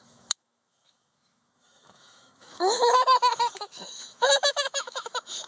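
Toddler girl giggling in two high-pitched bouts of quick pulsed laughter, starting about two and a half seconds in, after a single sharp click near the start.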